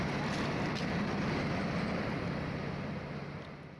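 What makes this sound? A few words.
freight train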